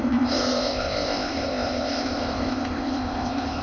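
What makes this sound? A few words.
skid steer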